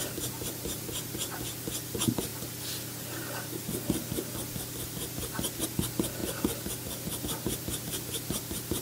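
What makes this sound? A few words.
pencil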